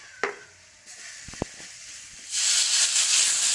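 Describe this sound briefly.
Onion and garlic sizzling in hot oil in a metal kadai while being stirred with a wooden spatula; the sizzle swells loud in three long stretches as the pan is worked. A goat bleats a few times in the background.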